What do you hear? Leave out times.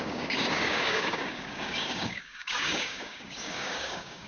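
Kraton XL RC monster truck driving through wet snow: its electric motor whines up and down in pitch with each burst of throttle, over the hiss of the tires churning slush.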